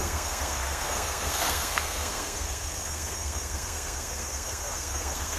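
Boat engine noise fades out in the first half-second. It leaves faint, steady shoreline ambience: an even high hiss over a low rumble.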